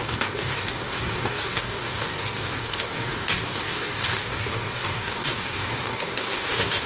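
Open fire of dry brush burning, with irregular sharp crackles and pops over a steady hiss; the loudest pops come about three and a half and five and a half seconds in.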